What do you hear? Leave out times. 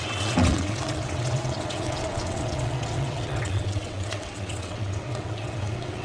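Silicone spatula stirring a thick tomato-and-cream gravy in a nonstick pot: soft wet stirring and slopping, with a few sharp knocks of the spatula against the pot.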